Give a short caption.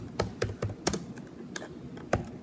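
Typing on a computer keyboard.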